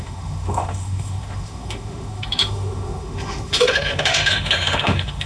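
A person drinking from an insulated metal water bottle: a few small clicks, then, about three and a half seconds in, a stretch of drinking and swallowing sounds. A steady low hum runs underneath.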